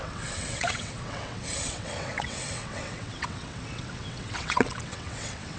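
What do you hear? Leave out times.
Hands sloshing and splashing in muddy water in a small dug hole while feeling for fish.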